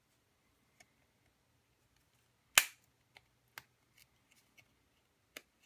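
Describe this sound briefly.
Small hand cutters snipping the edge of a hard plastic model car body, trimming it smooth.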